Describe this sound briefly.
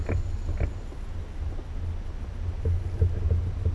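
Small waves lapping and slapping against the hull of a drifting boat, over a steady low rumble.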